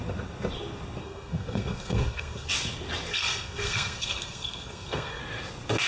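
A heavy extension cord being handled and uncoiled: scattered knocks and short rubbing swishes, with the sharpest knock about one and a half seconds in and another near the end.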